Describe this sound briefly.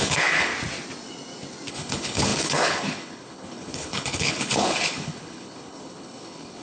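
Chef's knife chopping a yellow onion on a wooden cutting board, the blade knocking the board in separate strokes.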